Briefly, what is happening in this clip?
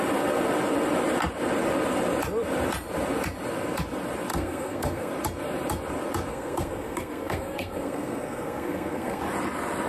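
Hand-held propane torch hissing steadily as it heats an iron nail at the anvil foot.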